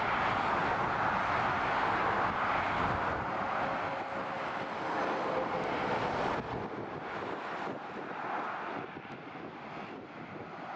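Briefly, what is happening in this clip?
Motorway traffic passing by, lorries and cars: a continuous rush of tyre and engine noise that swells and fades as vehicles go past.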